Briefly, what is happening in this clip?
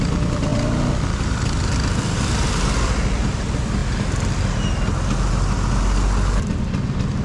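Steady engine and road-traffic noise from riding a classic two-stroke Vespa Super scooter.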